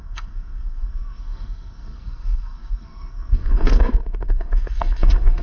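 A sudden splashy burst about four seconds in as a bass strikes the topwater frog and the hook is set. It is followed by rapid clicking from the fishing reel being cranked hard to pull the fish in.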